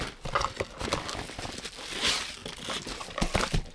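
Packaging rustling and crinkling as boxed makeup products are taken out of a bag and set down on a table, with scattered knocks of boxes against the tabletop, the loudest near the end.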